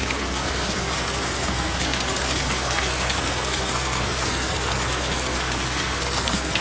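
Heavy downpour, a steady dense patter of raindrops, over the rush of floodwater running through a street.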